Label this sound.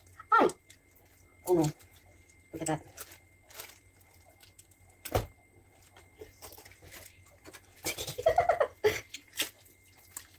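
water tap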